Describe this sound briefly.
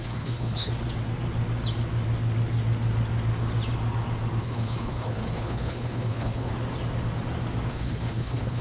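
Outdoor background: a steady low hum under a steady high-pitched hiss.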